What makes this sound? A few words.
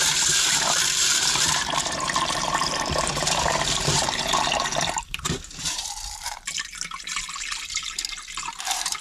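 water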